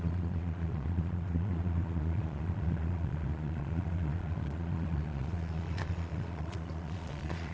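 Steady low rumble of a car heard from inside the cabin, with a few faint clicks.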